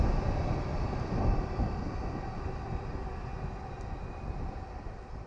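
Passenger train cars rolling away down the track, their rumble fading steadily as the train recedes.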